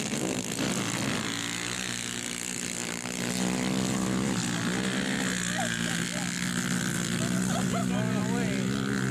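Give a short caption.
Several racing quad ATV engines running and revving together as the pack laps the ice track, with spectators' voices calling out over them at times.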